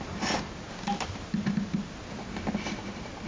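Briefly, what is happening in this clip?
Utility knife blade scraping along the edge of a painted wall plate in short repeated strokes, scoring the paint seal between plate and wall.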